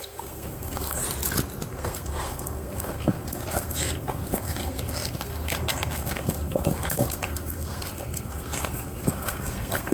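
Renascence Bulldogge puppy gnawing and chewing a whole raw tilapia, bones and all, with irregular sharp crunches and clicks, the loudest cluster about seven seconds in, over a steady low rumble.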